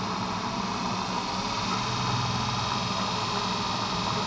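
Induction motor with Duyunov 'Slavyanka' combined windings running on an adjustable-frequency supply, a steady whirring hum that grows slightly louder as the supply frequency is raised and the motor gathers speed. A low tone joins the hum about two seconds in.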